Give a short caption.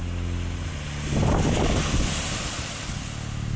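Small waves breaking on a sand-and-pebble shore, rising in three surges.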